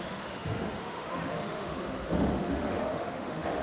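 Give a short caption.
Radio-controlled race trucks running on an indoor carpet track: a high electric-motor whine rising and falling over the steady noise of the hall.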